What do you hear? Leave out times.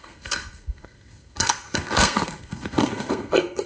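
Bursts of crinkling and crackling handling noise from hands working soft clay on slime and handling a plastic-wrapped container.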